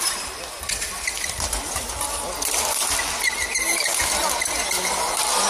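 Badminton rally: sharp cracks of rackets striking the shuttlecock and brief shoe squeaks on the court floor, over the murmur of an arena crowd that grows louder near the end.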